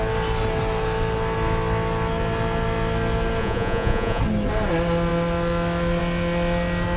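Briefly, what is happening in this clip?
Spec Miata race car's four-cylinder engine running hard at high revs, heard from inside the cockpit. The pitch climbs through the gears and dips briefly several times as the driver shifts and lifts for corners.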